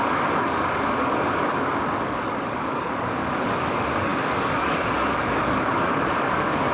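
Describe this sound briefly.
Airliner jet engines at takeoff power, a loud, steady rush as an Airbus A321 rolls down the runway and climbs out.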